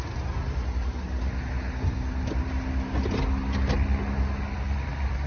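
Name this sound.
convertible roof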